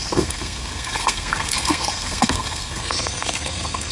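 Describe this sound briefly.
Shallow stream trickling, with irregular small splashes and slaps of water as a Samoyed wades and noses about in it; a few sharper splashes stand out.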